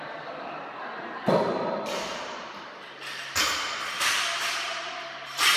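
Heavy thuds on a rubber gym floor during a workout: four impacts, the first about a second in and the last near the end, each followed by a short rattling ring.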